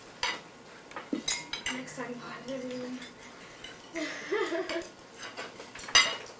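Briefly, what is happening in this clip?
Knives and forks clinking and scraping on dinner plates as people eat.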